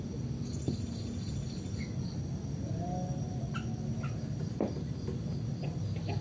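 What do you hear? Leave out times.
Insects chirping in thin, steady high tones with a fast pulsing beat, over a faint low rumble of outdoor ambience, with a few soft clicks scattered through.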